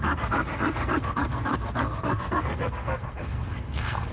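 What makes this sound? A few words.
dog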